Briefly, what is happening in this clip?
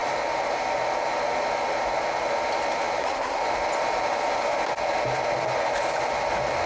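Steady, even whooshing noise, like a running fan.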